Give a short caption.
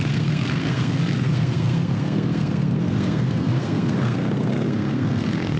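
Engines of off-road racing quad bikes and enduro motorcycles running together in a continuous steady drone.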